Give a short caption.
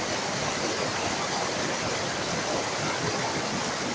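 Rushing water of a rocky mountain stream tumbling over boulders: a steady, even rush.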